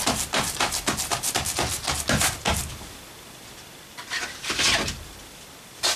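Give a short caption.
Hand work on a cordwood wall of firewood pieces set in clay mortar.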